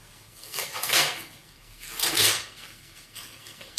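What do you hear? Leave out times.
Hands massaging a face in a buccal facial massage: faint, irregular rubbing and clicking, with four louder clicks spaced through the stretch.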